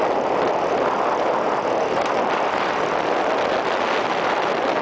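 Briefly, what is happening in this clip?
Motorbike riding along a road: a steady, loud rush of wind and road noise with the bike's engine running, easing off briefly a couple of times.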